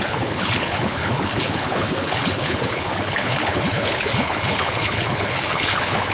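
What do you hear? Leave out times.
Water splashing and sloshing, with many small sharp splashes and drips over a steady wash of noise. Wind buffets the microphone.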